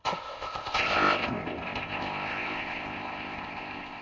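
A car engine starting up, with a louder burst about a second in, then idling steadily and beginning to fade near the end.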